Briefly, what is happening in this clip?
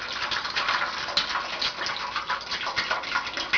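A thin stream of water pouring steadily from a crushed aluminum soda can into a shallow metal pan, splashing. The water being drained was sucked into the can when it imploded.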